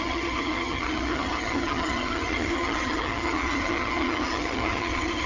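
Trifo Lucy robot vacuum running while it is steered by hand from the app: a steady motor hum, with a faint low rumble coming and going.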